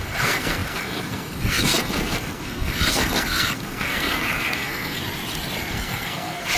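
Axial Wraith RC crawler's 3S brushless motor and drivetrain whirring on and off as it climbs a rock wall, with several sharp knocks along the way.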